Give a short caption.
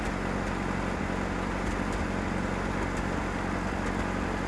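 Ford 9N tractor's four-cylinder flathead petrol engine running steadily while the tractor drives, an even low drone with no change in speed.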